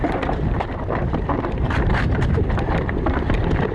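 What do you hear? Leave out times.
Downhill mountain bike descending a dirt trail strewn with dry leaves: tyres rolling over dirt and leaves, the bike rattling and knocking over bumps, and wind buffeting the microphone.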